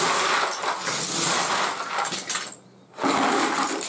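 Gypsum self-levelling floor screed being broken up and scraped off the cement base it has come away from: a continuous noisy scraping that stops briefly about three seconds in, then starts again.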